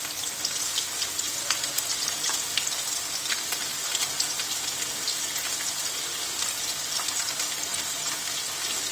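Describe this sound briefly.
Flour-coated shrimp frying in hot oil in a pan, a steady sizzle dotted with fine crackling and a few sharper pops or clicks as the pieces are turned with wooden chopsticks.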